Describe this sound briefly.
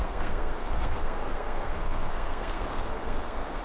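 Outdoor ambience: a low, uneven rumble on the microphone as the camera is swung around and handled, with faint insects in the background and a couple of light ticks.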